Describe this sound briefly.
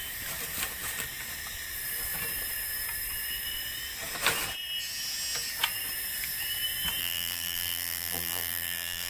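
Night forest ambience: a steady high insect chorus with repeated short chirps, and a few sharp ticks such as drips.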